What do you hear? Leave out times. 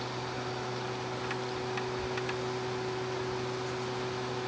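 Steady machine-like hum: a constant low drone with a few fixed higher tones over an even hiss.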